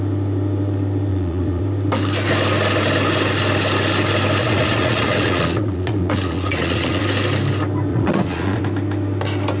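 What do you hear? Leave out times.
Industrial sewing machine stitching a straight trouser-leg seam in runs.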